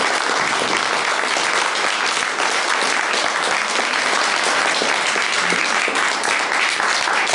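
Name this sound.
applause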